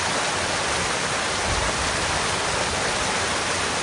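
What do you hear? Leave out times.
Steady rushing of a small waterfall and white-water cascade in a rocky stream.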